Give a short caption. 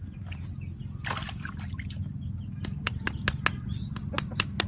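Meat cleaver cutting chicken giblets held in the hand.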